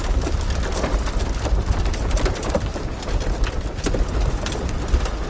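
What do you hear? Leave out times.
Pickup truck driving on a dirt and gravel road, heard from a camera mounted outside the vehicle: heavy wind rumble on the microphone with a steady crackle of tyres over gravel.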